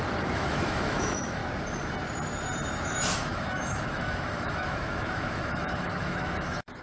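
Diesel railcars idling at a station platform, a steady low engine rumble. About three seconds in comes a short hiss of released air. Near the end the sound cuts off abruptly and comes back as a quieter rumble.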